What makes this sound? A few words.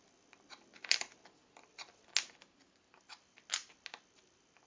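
hand saw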